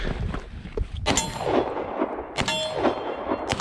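Three pistol shots about a second and a quarter apart, each followed by a ringing metallic clang from the steel targets being hit.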